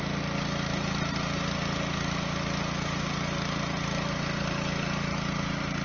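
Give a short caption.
MTD petrol power brush running steadily: its small single-cylinder engine drives the rotating bristle brush across block paving.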